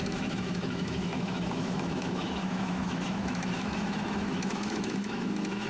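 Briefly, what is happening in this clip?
A cloth with thick chrome polish paste being rubbed by hand over rusty chrome, with fine scratchy strokes over a steady low hum.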